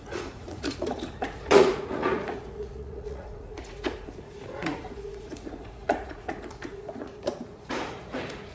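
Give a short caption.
Hand work on the top end of a two-stroke dirt bike engine: irregular metallic clicks, clinks and knocks of tools and engine parts being handled and pulled loose.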